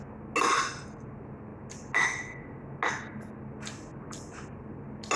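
Metal spoon and fork clinking and scraping against a plate while eating, about four sharp clinks spread over several seconds, one of them ringing briefly.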